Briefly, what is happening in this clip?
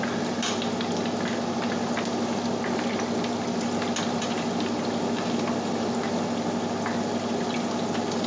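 Chicken wings deep-frying in a pot of peanut oil: a steady sizzle with many small scattered crackles and pops, over a steady low hum.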